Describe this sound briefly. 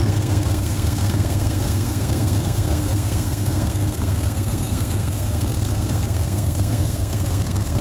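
Drag race cars' engines idling at the starting line with a loud, steady low rumble that never revs up.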